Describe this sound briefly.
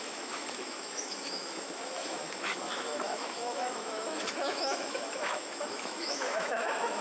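Outdoor forest ambience: a steady high-pitched insect drone.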